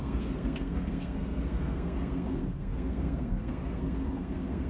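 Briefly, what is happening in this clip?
Diesel railcar engine idling steadily at a standstill, a low even hum.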